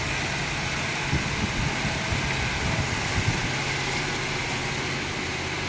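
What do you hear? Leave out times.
Fast river water rushing over rocks, with heavy truck engines running steadily underneath.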